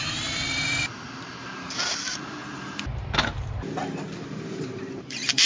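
Electric drill spinning a ceiling fan motor's rotor, its whine rising in pitch for about a second as it speeds up, followed by a run of short, changing mechanical workshop noises with a few clicks near the end.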